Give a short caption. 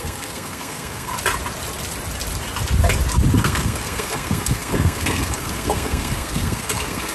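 Steady heavy rain falling, with scattered drops pattering and low rumbles of thunder a few times.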